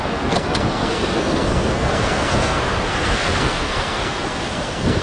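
Steady wind buffeting the microphone over surf washing against jetty rocks, with two light clicks just over half a second in.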